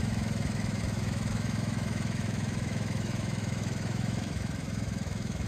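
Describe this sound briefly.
John Deere 110 garden tractor's single-cylinder engine running steadily while the tractor is driven.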